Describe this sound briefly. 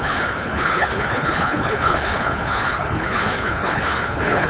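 A flock of birds calling, a dense run of short overlapping calls over a steady hiss.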